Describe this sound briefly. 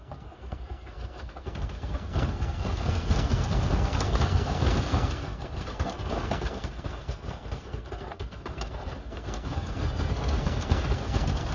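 The Voyage wooden roller coaster's PTC train climbing the lift hill to a steady run of rapid clicks.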